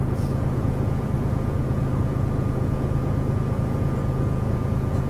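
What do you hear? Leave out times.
Nissan Diesel KL-JP252NAN city bus running, heard from inside the bus.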